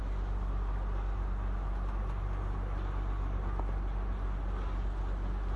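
Steady low drone of a vehicle's engine, with a hiss of road or traffic noise over it.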